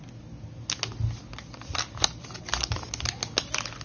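A metallized anti-static bag being handled and pulled open, crinkling and crackling. The crackles are sparse at first and come thick and irregular from about a second in.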